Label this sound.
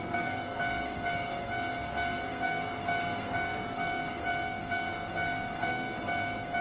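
crossing bell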